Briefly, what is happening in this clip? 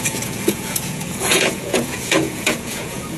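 Irregular clicks, light knocks and rustling as wires, connectors and plastic parts of an opened CRT television chassis are handled and moved.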